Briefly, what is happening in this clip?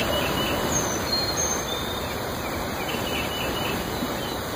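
Several wild turkey toms gobbling faintly and repeatedly from their roost, one answering another, before fly-down.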